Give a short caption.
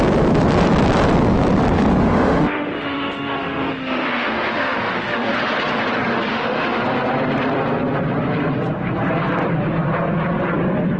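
Fighter jet engine noise. It opens with a Sukhoi Su-57's engines, very loud.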